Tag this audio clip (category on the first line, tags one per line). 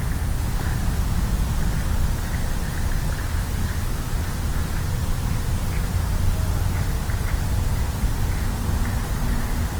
Soundscapes > Nature
phenological-recording
meadow
soundscape
raspberry-pi
field-recording
natural-soundscape
alice-holt-forest
nature